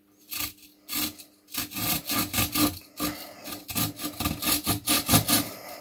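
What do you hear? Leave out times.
Victorinox Trailmaster pocketknife saw blade cutting dry pine with back-and-forth strokes. A few single strokes come first.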